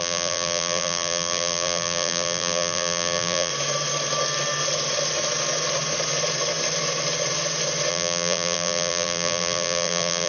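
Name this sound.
gear motor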